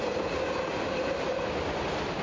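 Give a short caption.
Freight train of autorack cars rolling past, with steady wheel noise on the rails.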